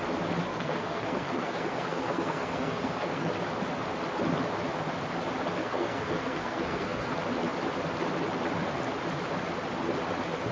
種瓜坑溪.桃米里Puli Township - In streams
The sound of the river
Zoom H2n MS+XY +Spatial audio